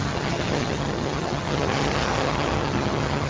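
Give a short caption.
Ocean waves breaking on a sandy beach.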